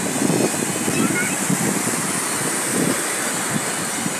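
Wind buffeting the phone's microphone over the steady rush of breaking surf, with a faint high voice calling briefly about a second in.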